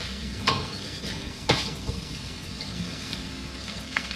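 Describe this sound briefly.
Fried rice sizzling in a metal wok while a metal spatula stirs and tosses it, scraping the pan, with sharp clanks of the spatula against the wok.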